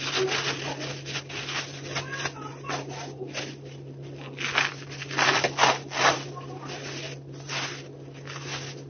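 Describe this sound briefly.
Thin plastic bags and plastic gloves crinkling and rustling in irregular bursts as sheets of Iranian flatbread are handled and torn, over a steady low hum.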